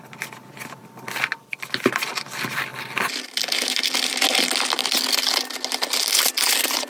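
Cardboard box of a building-block set being opened by hand: faint handling at first, then tearing and crinkling with many sharp clicks from about three and a half seconds in. Near the end a plastic bag of bricks crinkles.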